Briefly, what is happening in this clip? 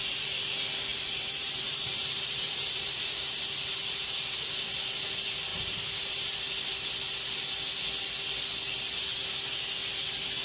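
A steady, high-pitched hiss, like escaping air.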